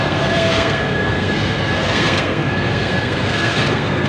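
Water of a dancing fountain's jets splashing into the basin, with hissy surges as the jets fire about two and a half seconds in and again near the end, over a steady low hum and a thin constant high tone.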